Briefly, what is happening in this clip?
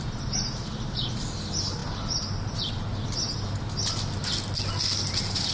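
Dry leaves rustling and crackling in irregular bursts as a small dog noses and paws through a leaf pile, with many short high-pitched squeaks scattered throughout.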